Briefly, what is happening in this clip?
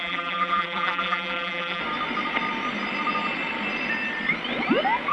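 Homemade shortwave receiver's speaker giving hiss and many Morse code (CW) signals at once from contest stations: steady beeping tones at several pitches, some keyed on and off.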